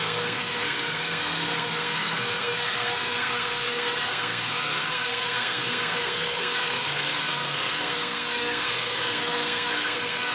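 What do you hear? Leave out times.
Electric polisher with a foam pad running steadily on a painted steel tailgate, buffing in a 2-in-1 polishing compound over dry-sanded paint.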